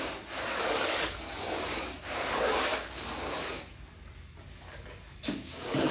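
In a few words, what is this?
carpet rake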